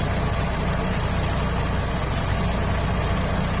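Semi-truck's diesel engine idling steadily, a low even rumble.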